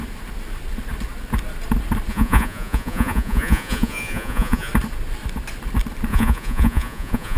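Bicycle-mounted GoPro rattling and knocking irregularly over bumps in the road while riding, over low wind rumble on the microphone; the sharpest knock comes a little under two and a half seconds in.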